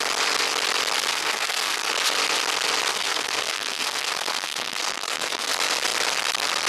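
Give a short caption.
A rental go-kart's small engine running hard on a lap. Its note drops and climbs again several times as the driver lifts off and gets back on the throttle. Heavy rushing noise from the wind over the open kart sits on top of the engine note.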